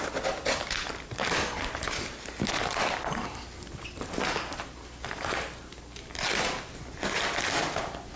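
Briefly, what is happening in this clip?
Stiff brown paper postal wrapping crinkling and tearing in irregular rustles as it is cut open and peeled away from a taped cardboard box.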